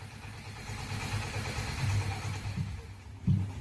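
A few low drum thumps played through a PA during a sound check, over a steady hiss: three in the second half, the last and loudest near the end.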